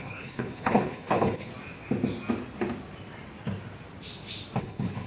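Push-buttons on a Daewoo DWD-FT1013 washing machine's control panel pressed over and over while the button sequence for its service test mode is keyed in: a string of about a dozen irregular short clicks and knocks.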